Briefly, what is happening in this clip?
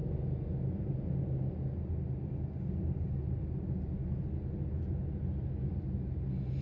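Steady low rumble of a car driving in city traffic, engine and tyre noise.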